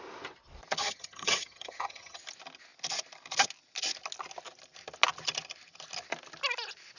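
Irregular clicks, taps and scraping of a metal electrical box being worked loose from a wooden stud with a cordless drill, with a few short squeaks near the end.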